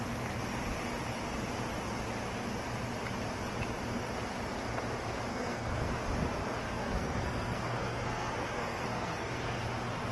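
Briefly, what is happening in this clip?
Stationary red Meitetsu electric train's rooftop air conditioning and auxiliary equipment running, a steady whooshing noise with a low hum underneath.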